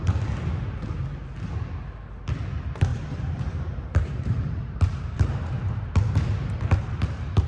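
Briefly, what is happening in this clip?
Basketball bouncing on a gym court in irregular dribbles and bounces, with voices in the background.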